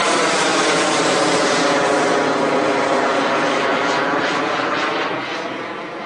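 Engine noise of a military jet flying past overhead, loud at first and then fading over the last couple of seconds as it pulls away.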